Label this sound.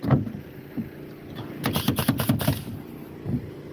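footsteps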